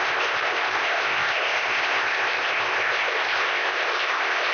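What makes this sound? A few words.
audience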